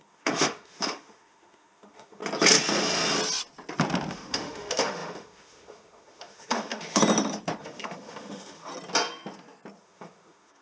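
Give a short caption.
Stainless steel barbecue parts being handled and taken apart with hand tools: irregular metal knocks and clanks.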